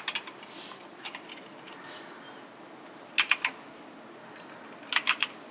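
Keystrokes on a backlit Logitech gaming keyboard, typed in short bursts of three or four quick clicks with pauses between. The two bursts in the second half are the loudest.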